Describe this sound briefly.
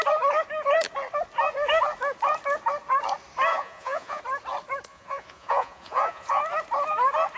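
A pack of beagles baying together in full cry on a rabbit's scent, many short, high calls overlapping without a break.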